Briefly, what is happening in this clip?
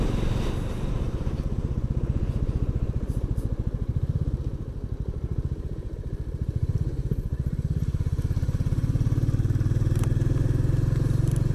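Royal Enfield Classic 350's single-cylinder engine running as the bike is ridden, heard from the rider's seat.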